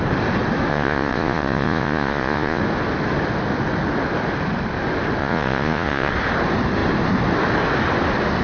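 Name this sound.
wind noise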